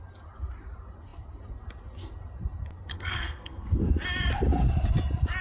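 A crow cawing three times in the second half, harsh calls a little over a second apart, over a low rumble.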